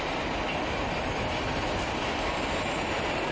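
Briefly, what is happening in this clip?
Freightliner Class 66 diesel locomotive hauling an intermodal container train as it approaches, a steady rumble of engine and wheels that grows slightly louder.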